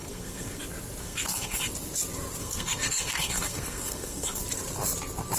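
Pug breathing and panting, with a few sharp clicks and scrapes starting about a second in.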